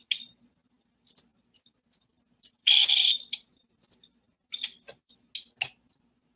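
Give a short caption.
Irregular clicking and tapping of a computer keyboard and mouse, heard through a video-call microphone, over a faint steady hum.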